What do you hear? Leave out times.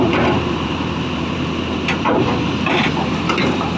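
JCB backhoe loader's diesel engine running steadily under repeated metallic clanks and rattles from the boom and lifting gear.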